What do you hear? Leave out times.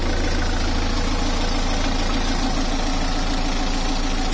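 Beta Marine 38 four-cylinder narrowboat diesel idling steadily, freshly started after an oil and filter change so the new oil can fill the filter.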